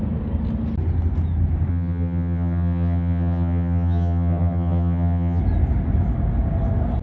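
Steady low rumbling background noise with no distinct event, its level dropping off shortly before the end.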